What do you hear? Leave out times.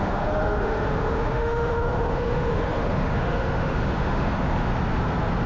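Ferrari GTC4Lusso with a Capristo exhaust driving at speed.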